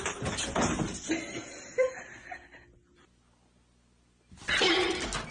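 A sudden clatter on a kitchen counter, with two sharp knocks, as a cat knocks a glass carafe about.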